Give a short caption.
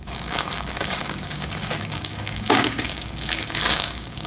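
Crinkly rustling and crackling, like something being handled or crumpled.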